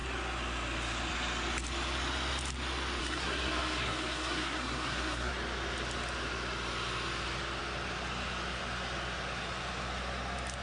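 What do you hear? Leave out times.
Old Hoa Mai truck's diesel engine running steadily under load as the log-laden truck crawls over a rough forest track.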